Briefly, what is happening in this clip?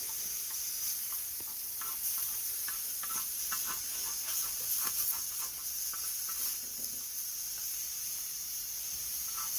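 Mixed carrots and bell peppers sizzling in hot oil on a Firedisc steel cooking disc, with a steady hiss. A spatula scrapes and taps on the steel now and then as the vegetables are stirred.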